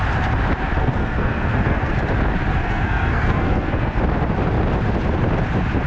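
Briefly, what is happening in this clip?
Steady wind rushing over the microphone of a camera riding along in a bicycle race, with a low rumble and a steady hum underneath and a few faint ticks.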